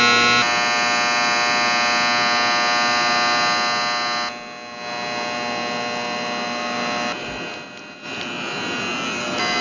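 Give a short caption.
A steady hum made of many held tones sounding together.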